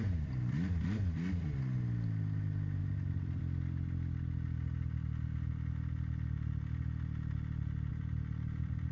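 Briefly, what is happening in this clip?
Snowmobile engine idling.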